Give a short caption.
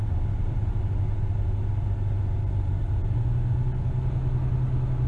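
Western Star dump truck's diesel engine droning inside the cab while driving.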